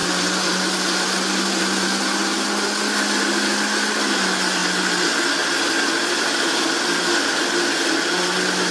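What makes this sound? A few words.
blender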